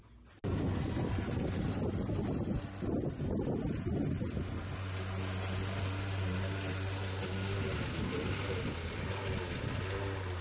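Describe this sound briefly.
Walk-behind lawn mower engine running steadily, its pitch wavering as it works.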